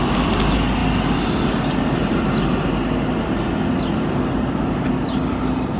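Steady city street traffic noise, a low even rumble with a faint steady hum through it.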